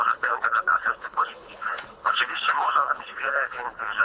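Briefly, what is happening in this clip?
Continuous speech with a thin, narrow sound, as if heard over a radio or phone line.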